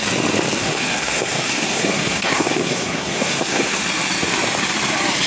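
Shotcrete spraying from a hose nozzle: a steady hiss of compressed air and concrete blasting onto rebar, over a running engine, with scattered small ticks.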